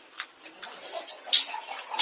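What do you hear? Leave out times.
Irregular light clicks and clinks of a meal being eaten, dishes and utensils knocking now and then.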